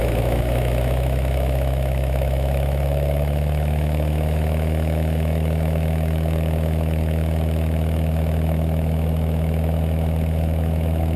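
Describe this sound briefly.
Cessna 172's piston engine and propeller, heard from under the wing, running steadily at low taxi power.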